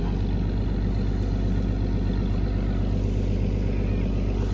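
Farm vehicle's engine running steadily at a low, even pitch.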